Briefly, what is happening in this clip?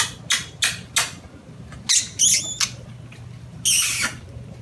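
Budgerigar calling.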